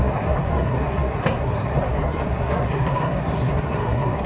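Cabin noise of a Thalys high-speed train running at speed: a steady low rumble with a faint steady whine above it, and a single click about one and a half seconds in.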